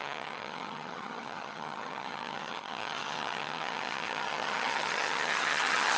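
Airbus A350 XWB on approach, its Rolls-Royce Trent XWB turbofan engines giving a steady rushing jet noise that grows louder as the aircraft comes nearer.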